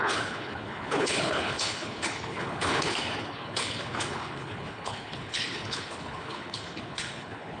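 A person eating noodle soup close to the microphone: chewing and lip smacks with irregular sharp clicks of mouth and chopsticks and spoon.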